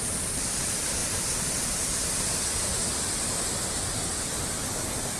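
A large waterfall in full flow: a steady, unbroken rush of falling water.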